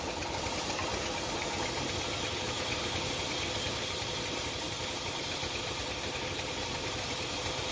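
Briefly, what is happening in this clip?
Sawmill saw machinery running steadily: a constant loud mechanical hum with a steady high whine over it.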